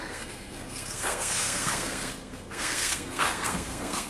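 A cloth dampened with ammonia is rubbed in several uneven strokes over a rough tile edge and the bathtub rim, making a scratchy rubbing hiss. This is the joint being degreased before silicone sealant goes on.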